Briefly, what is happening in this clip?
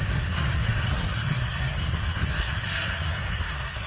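Airbus A320's IAE V2500 turbofan engines at takeoff thrust during the takeoff roll.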